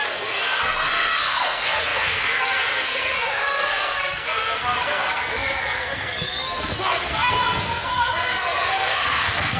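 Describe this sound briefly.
A basketball bouncing on a hardwood gym floor amid the overlapping voices of players and onlookers, echoing in a large gymnasium.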